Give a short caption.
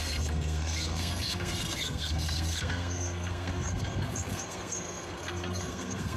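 Caterpillar D6R XL bulldozer's diesel engine running steadily under load, with its steel tracks squealing in bursts.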